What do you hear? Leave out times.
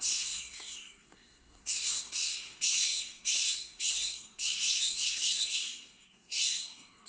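Conures squawking again and again in short, harsh bursts. Under them comes the handling of a paper envelope being cut open with scissors and unfolded, with soft snips and rustles.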